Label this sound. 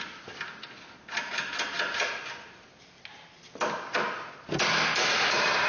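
impact wrench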